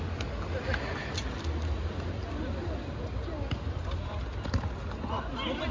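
Scattered voices calling out across an outdoor futsal court, with sharp knocks of the ball being kicked and a steady low rumble underneath.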